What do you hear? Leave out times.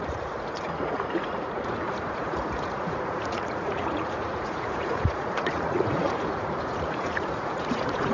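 Fast, swollen river current rushing steadily around a solo canoe.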